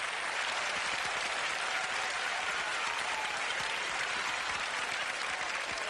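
A large crowd applauding, with dense, even clapping that holds steady and eases slightly near the end.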